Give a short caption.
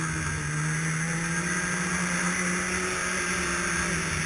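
Snowmobile engine running steadily under way.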